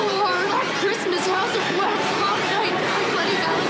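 Indistinct talking voices, with no other clear sound standing out.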